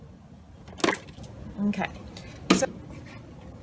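Two short, sharp knocks, about a second in and near three seconds in, from handling a leather-hard clay vase over the potter's wheel.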